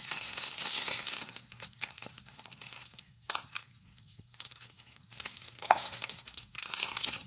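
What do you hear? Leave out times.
Plastic packaging crinkling and rustling as a pack is handled and opened.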